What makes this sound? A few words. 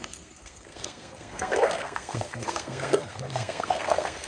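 wading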